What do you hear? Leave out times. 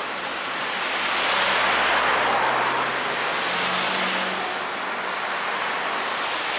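Heavy diesel trucks and cars passing close by in a steady stream, engine drone and tyre noise swelling and fading as each vehicle goes by.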